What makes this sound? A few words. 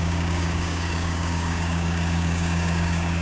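plate compactor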